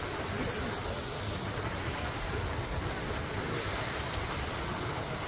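Waterfall pouring into a rock pool: a steady, even rushing of water.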